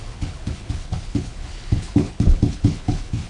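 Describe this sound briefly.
Paintbrush strokes on a wooden beehive body tilted on its edge.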